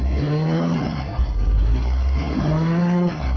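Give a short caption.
1988 Toyota pickup's engine revving hard, its pitch rising and falling again and again as the driver works the throttle to crawl the truck up a boulder ledge.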